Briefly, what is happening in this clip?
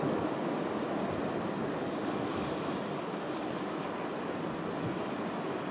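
Ocean surf washing onto a beach: a steady rush of waves.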